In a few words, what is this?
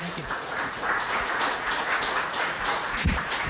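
applause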